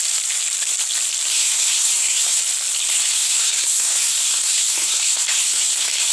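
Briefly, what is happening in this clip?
Hilsa fish heads with green chilli and ginger paste frying in oil in a kadai: a steady sizzle with small crackles and pops scattered through it.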